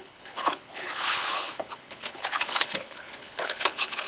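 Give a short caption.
Cardboard box being opened and its contents handled: the lid and a paper instruction sheet rustle.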